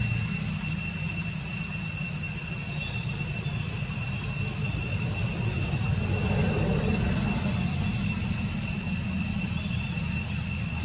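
Steady outdoor background: a low rumble with a high-pitched whine of several steady tones held above it. The sound drops out completely for a moment near the end.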